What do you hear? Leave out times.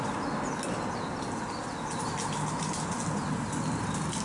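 Steady outdoor ambience: an even background noise with a few faint high clicks.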